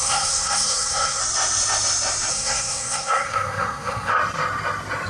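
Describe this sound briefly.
Steam train sound.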